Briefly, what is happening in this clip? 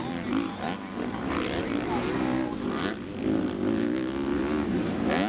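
Several motocross bikes racing past one after another, their engines revving up and down as the riders work the throttle, the rising and falling pitches overlapping.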